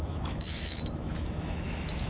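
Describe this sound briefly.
Spinning reel clicking and whirring in runs of rapid ticks as line is wound in against a hooked fish, over a steady low rumble.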